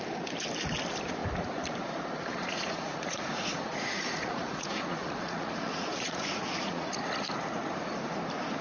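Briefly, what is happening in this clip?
River water rushing and sloshing around a kayak just below a rapid.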